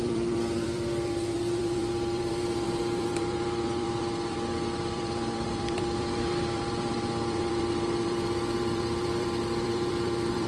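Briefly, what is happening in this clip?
Electric motor and hydraulic pump of a scrap metal baler's power unit running steadily: an even machine hum with several steady tones.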